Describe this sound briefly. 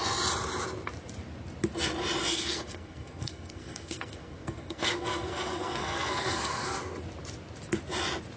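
A scratch-off lottery ticket being scratched.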